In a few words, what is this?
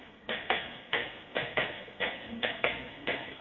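tapping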